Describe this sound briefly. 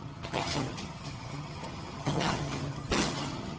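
Automated side-loader garbage truck's diesel engine pulling away.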